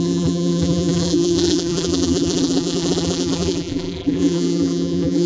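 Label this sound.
dirt bike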